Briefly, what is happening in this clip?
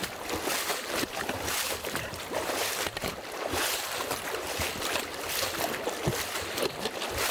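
Shallow river water rushing and splashing around a person's legs as they wade across on foot, with irregular splashing steps through the current.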